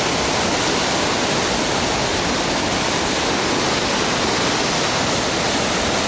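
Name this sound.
dam outflow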